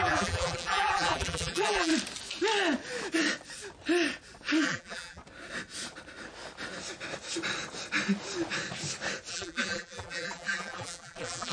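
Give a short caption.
Heavy gunfire in a TV drama shootout: rapid shots with glass and debris shattering and men shouting.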